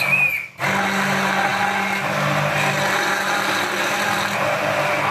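Hand-held immersion blender running in a plastic tub, whipping egg, garlic, salt and lemon into garlic mayonnaise. There is a brief gap about half a second in, then the motor runs steadily.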